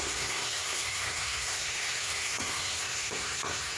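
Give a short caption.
Fish pieces, onion, tomato and green chillies sizzling in a little oil in a kadai, with a metal spatula clicking and scraping against the pan a few times as the mix is gently turned.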